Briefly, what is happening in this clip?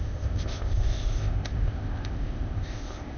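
Low rumble of a 2022 Toyota Tacoma TRD Pro's V6 and tyres as the truck crawls forward slowly over forest ground, heard from inside the cab.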